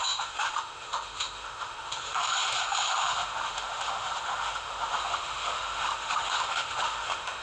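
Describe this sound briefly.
People moving about and handling things close by: rustling, shuffling and scattered light clatters and clicks, over a steady hiss.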